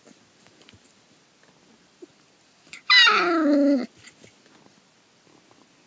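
A rough collie puppy gives one cry about two and a half seconds in, lasting about a second and dropping sharply in pitch.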